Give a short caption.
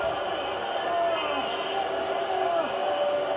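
Television wrestling commentary: a man's voice talking excitedly over steady arena crowd noise, heard through a TV's speaker.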